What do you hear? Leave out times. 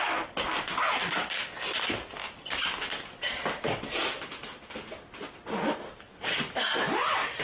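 A packed hard-shell suitcase being pressed down and zipped shut, in irregular bursts of zipper and handling noise.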